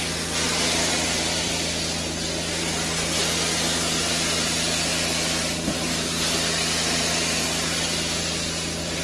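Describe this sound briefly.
Hot-water extraction carpet-cleaning wand working over carpet: a steady rushing hiss of spray and suction over a constant machine hum.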